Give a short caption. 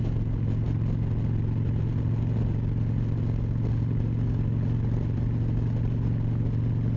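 Harley-Davidson Dyna Wide Glide's air-cooled V-twin engine running steadily at highway cruising speed, holding one even, unchanging engine note, with wind rushing over the bike.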